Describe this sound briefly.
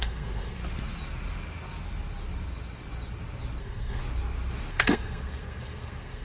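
Handling sounds as a rubber grip is worked onto a cricket bat handle: a few sharp clicks or snaps.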